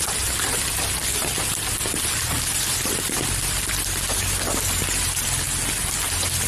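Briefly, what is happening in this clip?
Light rain falling on a window: a steady hiss with many scattered taps of single drops.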